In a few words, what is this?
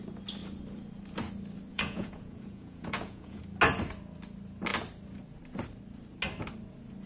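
machine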